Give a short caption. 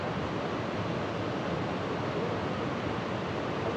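Steady, even rushing of water, with no break or change.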